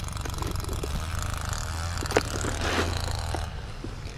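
Fishing rod and spinning reel being handled on the ice: scattered light clicks and a mechanical rattle, with one sharper click a little past halfway. A steady low rumble runs underneath and drops away near the end.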